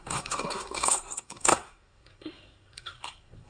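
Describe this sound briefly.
Small plastic packaging crinkling and tiny plastic toy pieces clicking as they are handled, in an irregular run of quick crackles and ticks.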